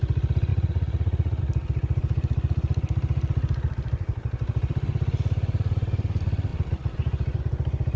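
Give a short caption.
Motorcycle engine running steadily as it is ridden along a road, a continuous low rumble.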